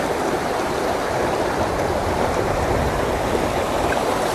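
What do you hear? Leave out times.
River water rushing over and between rocks in a fast riffle: a steady, unbroken rush.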